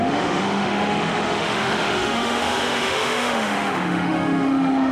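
Two cars racing side by side with their engines at full throttle. The engine note climbs sharply just after the start, holds high, then drops about four seconds in.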